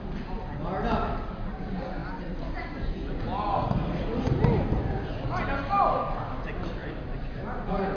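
Shouting voices of coaches and spectators during a wrestling scramble, loudest about six seconds in, with dull thumps of the wrestlers' bodies hitting the mat.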